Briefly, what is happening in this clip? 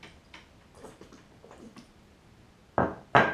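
Water being drunk upside down from a glass during a headstand: quiet sips and swallows.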